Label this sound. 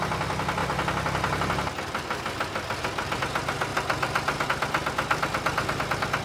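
tractor engine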